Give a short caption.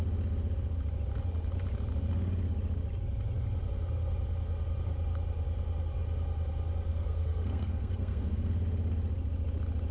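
Side-by-side UTV engine running steadily while driving slowly over a rocky dirt trail, a low continuous drone.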